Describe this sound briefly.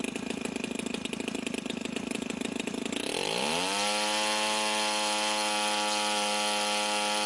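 DLE 35 rear-exhaust two-stroke gas engine on a model airplane being run up while its needles are tuned.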